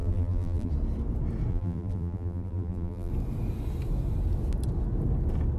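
Inside a car's cabin: a steady low rumble from the car's engine and road noise.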